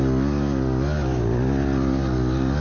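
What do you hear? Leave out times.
2006 Honda CRF250R single-cylinder four-stroke dirt bike engine, heard from on board while being ridden hard around a motocross track. Its pitch keeps climbing and dropping as the rider opens and rolls off the throttle and shifts gears.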